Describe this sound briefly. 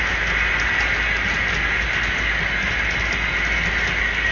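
Model freight train rolling past on a layout: a steady whir of metal wheels on the track with faint, irregular clicking of wheels over rail joints.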